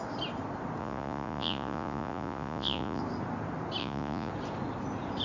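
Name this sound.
bird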